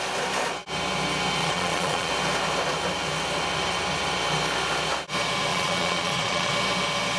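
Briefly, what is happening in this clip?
Wood lathe running while a hand-held turning tool cuts the spinning wooden piece: a steady scraping over the motor's hum.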